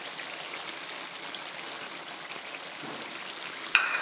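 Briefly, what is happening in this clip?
Brinjal, tamarind and tomato gravy for vangi bath simmering in oil in an open kadai: a steady sizzling hiss.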